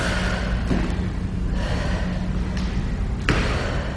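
A person breathing hard in repeated puffs while doing lunges, with a few sharp thumps of feet on the floor, over a steady low hum.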